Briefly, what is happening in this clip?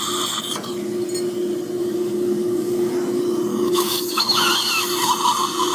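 Surgical suction aspirator running steadily, with a constant hum and a hiss that swells several times as the tip draws up blood and saliva from the extraction site.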